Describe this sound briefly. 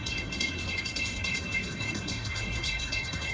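Railroad grade-crossing warning bell ringing in rapid, even strokes while the crossing signals are still active, over a low rumble of traffic.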